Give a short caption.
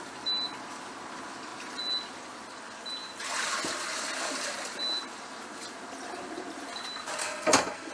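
Kitchen work sounds: scattered knocks and clatter.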